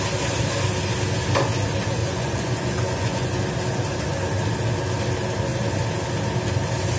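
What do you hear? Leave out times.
Food sizzling in a frying pan on a gas stove while a spatula stirs and turns it, with a few sharp clicks of the spatula against the pan. A steady hum runs underneath.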